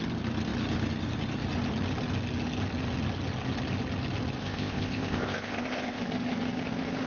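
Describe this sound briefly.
Drag-racing first-generation Chevrolet Camaro's engine running loudly at the starting line with a steady rumble.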